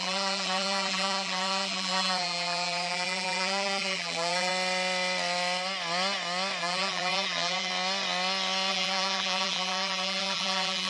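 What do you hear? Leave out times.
Stihl 382 two-stroke chainsaw running at full throttle while ripping lengthwise down a wooden plank, its engine pitch wavering up and down as the chain loads and frees in the cut.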